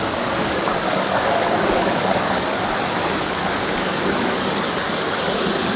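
Steady rushing of flowing water from a stream.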